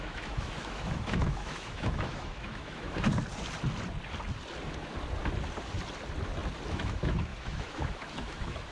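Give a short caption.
Rushing, churning river water of a small rapid heard close beside a canoe, with wind buffeting the microphone.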